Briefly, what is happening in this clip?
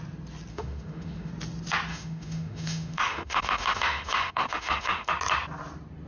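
Kitchen knife chopping an onion on a plastic cutting board: a few separate cuts.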